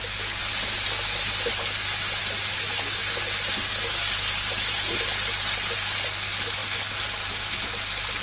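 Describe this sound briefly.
Chicken skin and sliced green peppers sizzling steadily as they stir-fry in a frying pan, with a few sharp knocks from the stirring against the pan.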